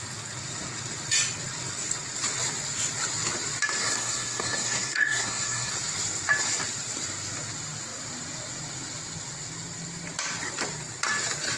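A steel spoon stirs chicken, tomatoes and spices as they sizzle in oil in a metal pot. The frying makes a steady hiss. Over it the spoon clinks and scrapes sharply against the pot now and then, more often near the end.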